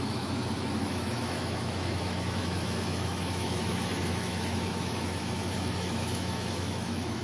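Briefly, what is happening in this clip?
Shin Nong rice mill machine running while milling palay (unhusked rice): a loud, steady mechanical drone with a low hum underneath.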